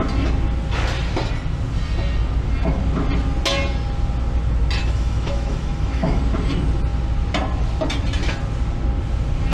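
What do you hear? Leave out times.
Press brake running with a steady machine hum, while sheet-metal parts knock and clank against the tooling and bed as they are positioned and bent.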